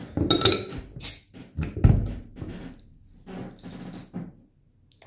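A capped glass bottle of Topo Chico sparkling mineral water being opened with a bottle opener. There are metal clicks at the crown cap, then a short sharp hiss as the cap comes off. A heavy knock follows about one and a half seconds in as the bottle is set down on the table, then a few softer clinks.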